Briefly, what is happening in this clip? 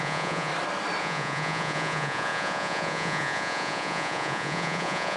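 Nilfisk GM80 canister vacuum cleaner running steadily as its floor nozzle is pushed back and forth over a shag rug.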